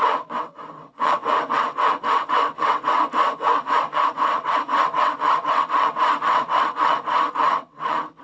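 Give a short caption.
Fret saw cutting fret slots in a wooden guitar fingerboard through a metal fret-slotting miter box: rapid, even back-and-forth strokes, with two short breaks.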